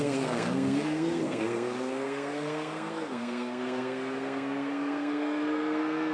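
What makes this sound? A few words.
race car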